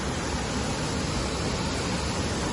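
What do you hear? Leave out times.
Steady rushing of a whitewater creek tumbling over rocks.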